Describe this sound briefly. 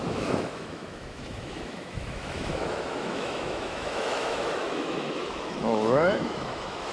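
Small surf breaking and washing up the sand in slow swells, with wind buffeting the microphone.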